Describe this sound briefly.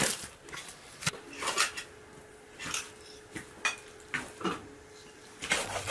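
Hands kneading a large mass of soft dough in an aluminium basin and mixing a fried filling in a glass bowl: many short clicks and taps against the metal and glass.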